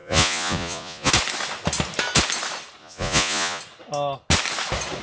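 Gunshots fired in slow succession, five shots about a second apart, each followed by a short echo.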